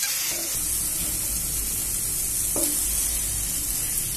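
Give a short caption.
Grated-carrot halwa sizzling in a nonstick frying pan while a wooden spatula stirs, presses and scrapes it.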